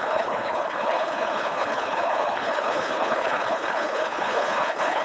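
Propane torch burning steadily: a constant rushing noise from the flame as it is played along a bamboo stick to heat-treat it.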